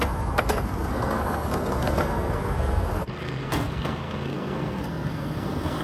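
Skateboard wheels rolling with a steady rumble, broken by a few sharp clacks of the board. About three seconds in the sound changes as the skateboard rolls along a ridged sheet-metal roof, with one knock soon after.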